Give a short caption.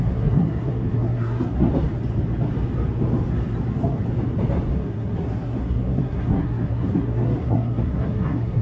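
Seoul Line 1 electric commuter train running at speed, heard from inside the passenger car: a steady rumble and hum, with scattered clicks from the wheels on the rails.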